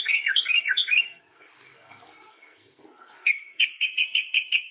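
Yellow-vented bulbul (trucuk) singing loudly. It gives a run of about four falling notes in the first second and a half, then after a short pause a quick series of about eight sharp notes near the end.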